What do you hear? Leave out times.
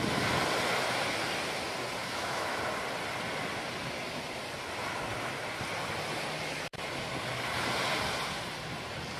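Small sea waves breaking on a sandy beach and washing up the shore.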